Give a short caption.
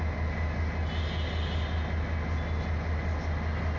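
Diesel locomotive engine running with a steady low throb and a regular pulse.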